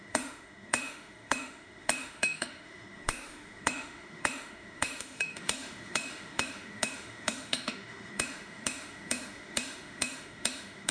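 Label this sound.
anvil hammering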